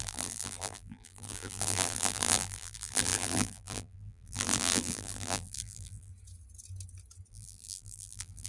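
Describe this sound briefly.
Close-up crunching of freezer frost being chewed, in irregular crackly bursts, over a steady low hum.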